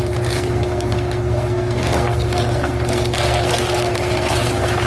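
Clear plastic wrapping crinkling in irregular bursts as long fins are pulled out of it, over a steady low hum.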